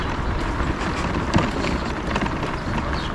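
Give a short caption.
Steady crunching and scraping of travel over a snowy, slushy path, with a low rumble underneath.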